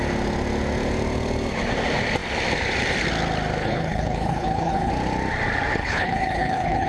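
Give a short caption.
Go-kart engine heard from the driver's seat.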